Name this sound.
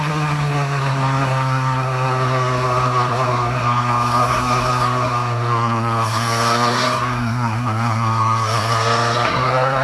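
race car engine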